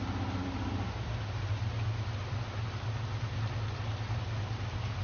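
Boat's outboard motor running at a steady speed, with heavy rain hissing on the water around it.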